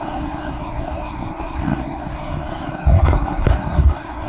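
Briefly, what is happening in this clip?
Night insects chirring in a steady high drone.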